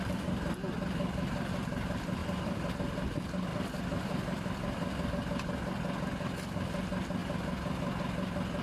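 Outrigger fishing boat's engine running steadily, a constant drone with a low hum.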